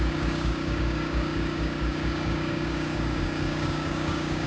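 A 4-gallons-per-minute gas-engine pressure washer running steadily under load, with the hiss of its water jet spraying up onto house siding from a long wand.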